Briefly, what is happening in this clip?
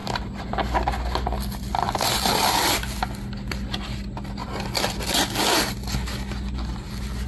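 The cardboard backing of a toy car's blister pack is torn open by hand, in a few short ripping bursts.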